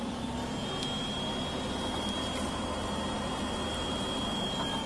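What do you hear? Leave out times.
Double-decker bus engine and gearbox running under way.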